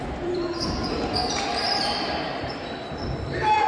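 Basketball game noise in a large echoing gym: sneakers squeaking on the hardwood floor and a ball bouncing, with players' voices, and a loud shout near the end.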